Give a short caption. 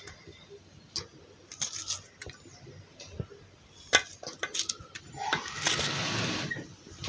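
Green chillies being split by hand and dropped, with small onions, onto dry toor dal in an aluminium pressure cooker.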